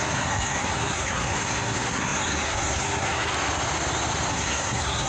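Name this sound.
motorcycle engine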